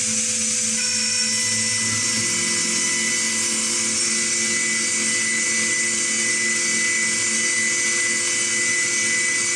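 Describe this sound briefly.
Five-axis CNC machining centre milling a metal block with an endmill while its trunnion table tilts and rotates: a steady high spindle whine with cutting hiss.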